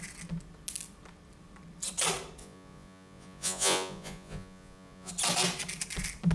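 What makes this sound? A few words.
screws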